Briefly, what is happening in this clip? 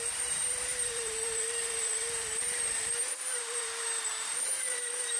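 Handheld high-speed rotary tool running and working against the metal body of a carbon-clogged EGR valve.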